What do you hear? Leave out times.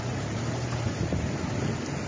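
Off-road 4x4 SUVs driving through a shallow rocky river, their engines revving up and down with the throttle. Under the engines there is rushing, splashing water and wind on the microphone.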